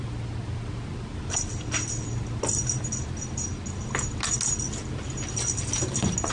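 Light metallic jingling and soft taps from a dangling wand toy on a string as a cat bats at it, in several short bursts, with a dull thump about five and a half seconds in. A low steady hum runs underneath.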